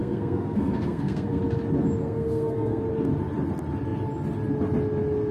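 Electric passenger train heard from inside the carriage: steady running rumble of wheels on track with a motor whine that slowly falls in pitch as the train slows for a station.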